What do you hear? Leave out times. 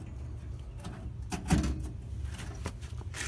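Scattered light clicks, knocks and rustles from handling a Camp Chef Deluxe Outdoor Oven's lid and fold-out side windbreak panels, with a few louder knocks, over a steady low background hum.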